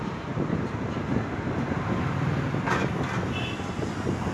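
A sheet-metal inverter cabinet being opened by hand, with one sharp metallic knock about three seconds in, over a steady low rumble of background noise.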